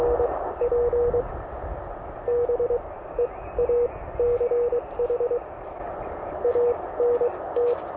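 Morse code (CW) signal received on an Elecraft K1 transceiver: a single steady mid-pitched tone keyed in dots and dashes over steady receiver hiss. It is the other station's reply addressed to the portable beach operator, copying as "R FB GIL /P BEACH".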